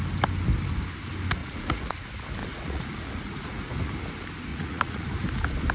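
Steady rain falling on a wet wooden deck and harbour water, with scattered sharp taps of drops landing close by.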